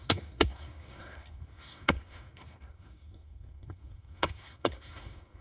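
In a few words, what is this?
hatchet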